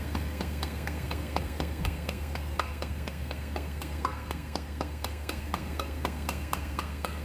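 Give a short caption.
A fibre-faced hammer tapping a new needle roller bearing into its seat in the aluminium crankcase of a Royal Enfield Bullet UCE engine.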